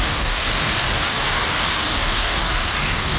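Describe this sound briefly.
Heavy downpour.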